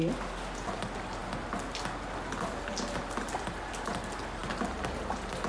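A woman's voice briefly at the start, then a scatter of light, irregular ticks and taps over a low steady background hiss.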